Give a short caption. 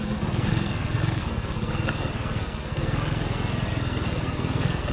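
Motorbike engine running steadily while riding, with a low drone under road noise.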